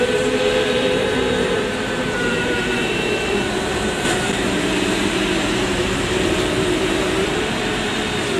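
Church choir singing a slow memorial-service chant, holding each chord for several seconds before moving to the next, over a steady haze of outdoor noise.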